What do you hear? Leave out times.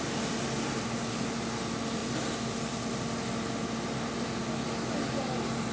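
Steady hiss of water jets from charged fire hoses over the even hum of an engine-driven pump.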